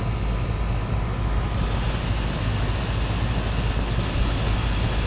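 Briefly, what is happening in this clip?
Central air conditioner's outdoor condensing unit running close up: a steady hum from the compressor and condenser fan. The technician finds nothing wrong with the unit itself and takes it to be doing all it can.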